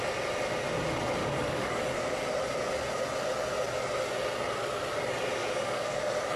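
Hand-held hair dryer comes on abruptly and blows steadily, a even rush of air with a steady motor hum, drying freshly coated photo emulsion on a screen-printing screen.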